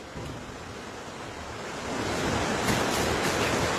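Steady hiss with no voice in it, growing louder about two seconds in: the background noise of a recorded phone call starting to play.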